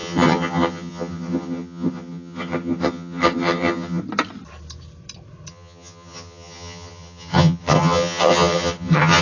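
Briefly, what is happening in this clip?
Hand-work noises at a shower drain: irregular clicks, taps and scrapes of a brass drain flange and a hand tool against the shower pan's drain opening, in two busier clusters.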